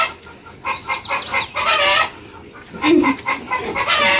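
Chickens clucking faintly, with short chirps, and two brief breathy hisses, one about halfway and one near the end.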